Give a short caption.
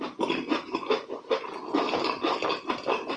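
Deep-fried croquettes with a coarse breadcrumb crust being bitten and chewed close to the microphone: continuous crisp crunching and chewing.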